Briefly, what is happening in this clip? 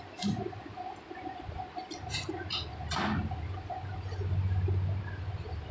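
A few sharp clicks and taps from handling a new microwave oven's casing.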